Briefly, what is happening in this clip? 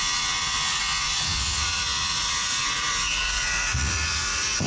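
Electric pet hair clippers running steadily with an even motor hum while shaving a cat's fur.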